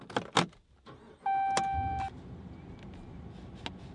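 Keys jingling and clicking at the ignition of a Ram pickup, then about a second and a half in a single steady dashboard chime sounds for under a second as the engine is started, leaving a steady low idle heard from inside the cab.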